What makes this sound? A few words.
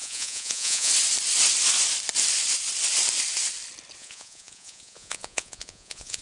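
frying pan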